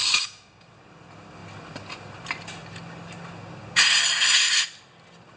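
Aerosol carburetor cleaner sprayed through its red straw into a carburetor's passages: a short hiss at the start and a second hiss of about a second about three and a half seconds in.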